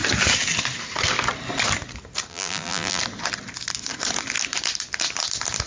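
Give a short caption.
Packaging being crinkled and torn open by hand, a kraft mailer envelope and a clear plastic sleeve around a pack of trading cards: dense, irregular crackling.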